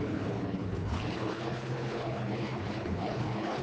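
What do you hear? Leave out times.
Monster truck's supercharged V8 engine revving hard, its pitch climbing and falling again and again as the truck drives over the dirt course.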